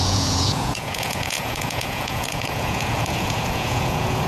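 Handheld butane torch flame hissing with a low hum, cutting off less than a second in. A sharp click follows, then scattered crackling pops for a couple of seconds as a cluster of insect eggs on a leaf is torched.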